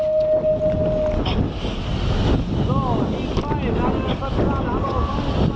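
BMX start-gate cadence ending in its long final tone, held for about two seconds, as the gate drops with a sharp crack just after the tone begins. The bike then rushes down the start ramp with loud wind noise on the helmet-mounted GoPro and the rumble of the tyres.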